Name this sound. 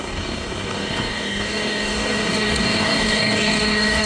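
motor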